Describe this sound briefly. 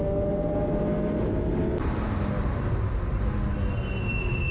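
Mazda MX-5 race car's four-cylinder engine heard from inside the cabin under racing load, its pitch climbing through the revs and dropping sharply at each gear change.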